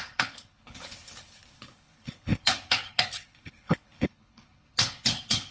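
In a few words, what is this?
hammer and chisel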